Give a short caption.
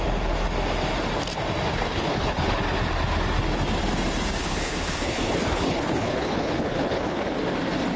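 East Midlands Railway Class 158 and Class 153 diesel multiple units running past at close range: diesel engines and wheels on the rails in a steady loud rumble, with a couple of sharp clicks from the wheels.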